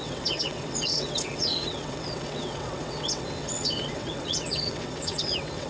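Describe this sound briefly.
Black-faced bunting singing.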